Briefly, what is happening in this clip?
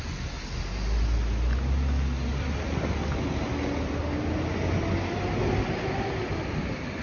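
City street traffic: a steady noise of passing vehicles.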